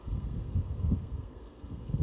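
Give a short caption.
Golf club swung at a ball from under low pine branches.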